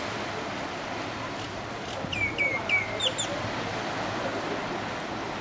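A bird calls about two seconds in: three quick notes that each drop in pitch, then two higher notes, over the steady wash of surf on a beach.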